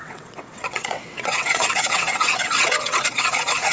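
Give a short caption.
A whisk beating Caesar dressing in a bowl.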